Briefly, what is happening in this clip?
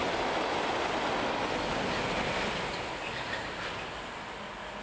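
DRS Class 37 diesel locomotives, with English Electric V12 engines, passing through a station hauling a nuclear flask train, with engine and wheel noise on the rails.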